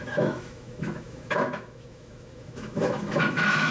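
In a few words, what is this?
handling objects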